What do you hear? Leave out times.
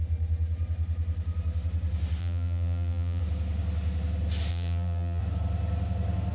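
Canadian Pacific diesel locomotive and its train of cars rolling past, a steady pulsing low rumble of engine and wheels. A few brief hissing bursts cut through it at intervals.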